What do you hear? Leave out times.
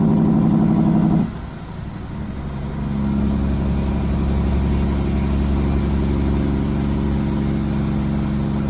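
Kenworth semi truck's diesel engine on straight pipes pulling the loaded rig, heard from the cab.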